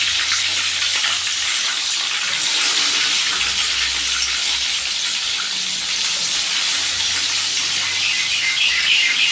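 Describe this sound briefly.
Tempeh slices frying in hot oil in a wok.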